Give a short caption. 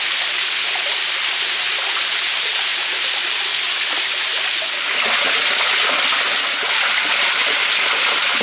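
Small waterfall pouring into a rocky forest pool: a steady rush of falling water.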